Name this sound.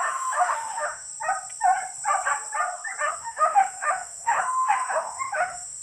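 dog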